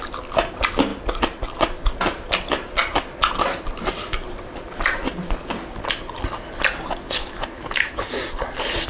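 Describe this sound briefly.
A man chewing a mouthful of rice and pork, with many wet mouth smacks and clicks in quick, irregular succession.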